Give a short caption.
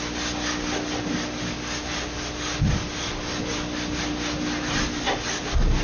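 A metal grooming rake pulled again and again through a Pekingese's long coat, a quick series of soft scratchy brushing strokes as loose undercoat is raked out.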